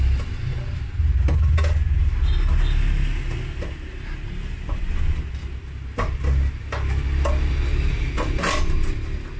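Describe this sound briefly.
Handling noise from a mini inverter welder being taken apart: scattered clicks and knocks on its casing.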